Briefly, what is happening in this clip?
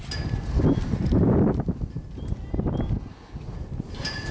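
Hoofbeats of a horse loping on soft arena dirt.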